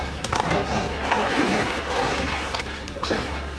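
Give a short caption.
Labrador retriever swimming in a pool after a ball, the water splashing and sloshing around it as it paddles.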